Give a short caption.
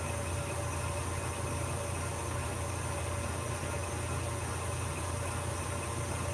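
Electric stand mixer running steadily at a turned-up speed, its paddle beating a thick cream cheese, butter and powdered sugar filling in a steel bowl until it stiffens.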